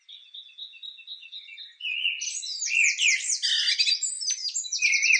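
Several songbirds singing together. A faint run of repeated high chirps comes first; about one and a half seconds in, louder overlapping songs and trills join in, and a rapid even trill comes near the end.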